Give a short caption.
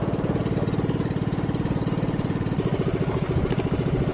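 Small gasoline engine of a motorized outrigger boat running steadily at cruising speed while the boat is under way.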